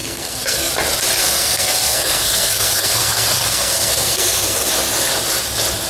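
Onion, tomato and spice masala sizzling in an open pressure cooker as a wooden spatula stirs and scrapes it; it is being sautéed until the raw smell of the chilli powder and turmeric cooks off. The sizzle grows louder about half a second in, with a few sharp knocks of the spatula against the pot.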